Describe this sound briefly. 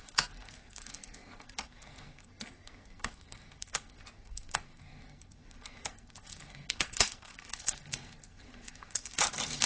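Clear plastic shrink-wrap on a CD box set being picked at and peeled off by fingers: scattered small crinkles and clicks.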